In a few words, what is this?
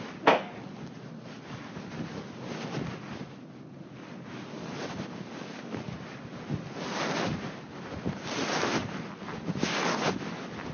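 microphone handling noise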